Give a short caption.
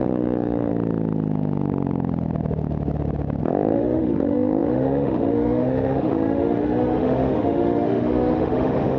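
Honda CRF150F's single-cylinder four-stroke engine accelerating through the gears.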